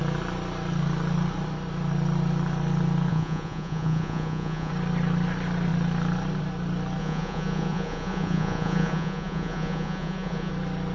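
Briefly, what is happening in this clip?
Vermeer CTX50 mini skid steer engine running steadily while the machine works, its level rising and falling slightly as it drags a cedar log with its grapple.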